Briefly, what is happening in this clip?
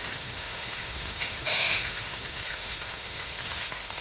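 Besan-battered fish pieces deep-frying in hot ghee in a wok: a steady sizzling hiss, with a spatula stirring and turning the pieces.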